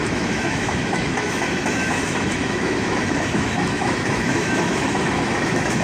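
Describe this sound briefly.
Coal train's freight cars rolling past at close range: a steady rumble of steel wheels on rail with clickety-clack from the wheels over the track.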